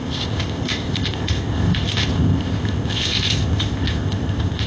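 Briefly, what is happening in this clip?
Light, irregular clicks and rattles of hard plastic as the parts of a Transformers Legacy United Sandstorm action figure are handled and worked loose.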